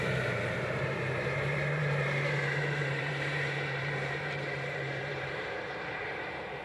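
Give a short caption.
A motor vehicle's engine drone fading away as it drives off along the wet road, over a steady hiss of rain and wet road noise.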